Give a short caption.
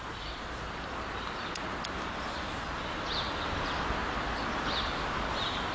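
Outdoor garden ambience: small birds chirping in short repeated notes over a steady rushing background that slowly grows louder, with a few sharp clicks.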